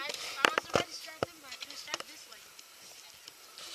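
Voices, with three sharp knocks in the first second and a half; the knocks are the loudest sounds.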